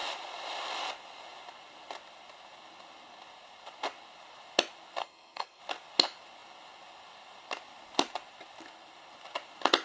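Selga-404 transistor radio hissing on an empty band while its tuning wheel is turned, with no station coming in. The hiss is louder for about the first second and then drops to a faint hiss, broken by scattered sharp clicks and crackles.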